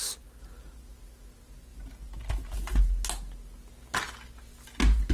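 Clicks and knocks of a metal steelbook disc case being handled and opened, with dull thumps about three seconds in and, loudest, about five seconds in.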